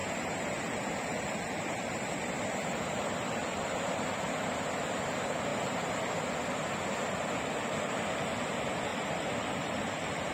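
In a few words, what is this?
river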